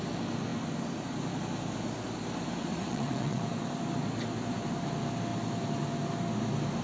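Fishing boat's engine running steadily under way: a low, even drone over the hiss of wind and wake water.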